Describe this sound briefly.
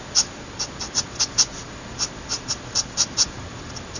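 Letraset Promarker alcohol marker nib drawn over Neenah Solar White paper in quick short strokes, a soft scratching in rapid clusters.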